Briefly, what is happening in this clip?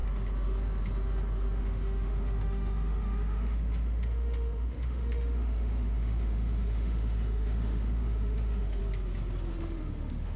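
A flat-fender Willys Jeep's four-cylinder engine running steadily under load, with scattered clicks and rattles.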